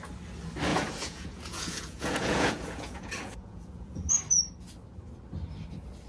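Porcelain toilet tank lid scraping and rubbing as it is lifted off, then about three and a half seconds in two short, high squeaks as the water shutoff valve behind the toilet is turned.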